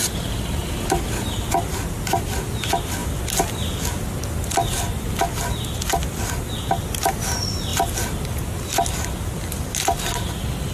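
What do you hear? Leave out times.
Kitchen knife slicing green chili peppers on a wooden cutting board.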